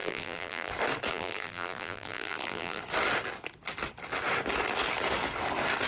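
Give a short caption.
A pile of costume jewelry (beaded necklaces, metal chains and bracelets) clinking and rustling as hands rummage through it in a tray, in an irregular run of small rattles.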